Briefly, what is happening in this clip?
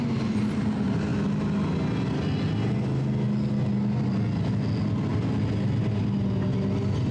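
Mega mud truck engines revving up and easing off as they push through a mud pit.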